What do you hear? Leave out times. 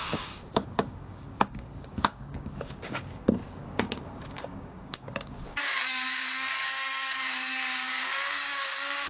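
Small rotary tool with a cut-off wheel cutting into the tabs on a Getrag transmission case: a high whine with gritty cutting noise, its pitch wavering and dipping as the disc bites.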